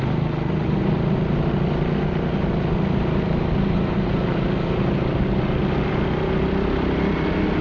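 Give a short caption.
Motorcycle engine running steadily under heavy wind noise on the rider's microphone while riding in traffic. The engine note shifts to a new pitch a few times.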